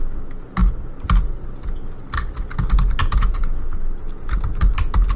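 Computer keyboard being typed on: irregular key clicks, a few per second, stopping shortly before the end.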